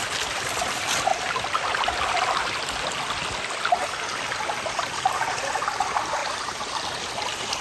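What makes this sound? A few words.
river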